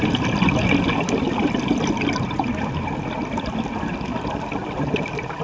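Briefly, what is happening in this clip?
Scuba regulator breathing underwater.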